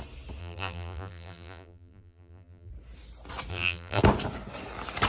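Handling of an open picture book as it is held up and its pages turned, with light paper rustles and taps, and a sharp knock a little after four seconds in.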